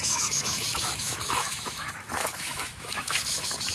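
Dogs scrambling and scuffling over dry leaves and grass as they lunge at and grab a swinging burlap sack, with irregular rustling and scraping.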